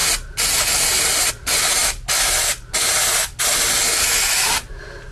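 Aerosol can of spray adhesive hissing in about half a dozen bursts with brief gaps, as it is sprayed along a foam strip; the spraying stops about five seconds in.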